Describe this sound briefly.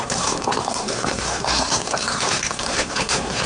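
Close-miked biting and chewing of crunchy shell-shaped cola candies: a steady run of sharp cracks and crunches, one bite after another, with chewing in between.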